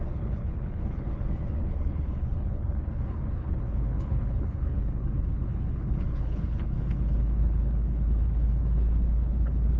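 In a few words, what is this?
truck engine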